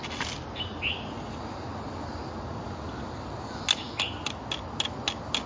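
Steady low rumble of wind and handling noise on a hiker's camera, with a quick run of sharp clicks about four seconds in and a couple of short high chirps near the start.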